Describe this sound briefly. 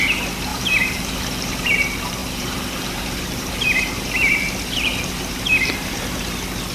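Garden statue fountain trickling steadily.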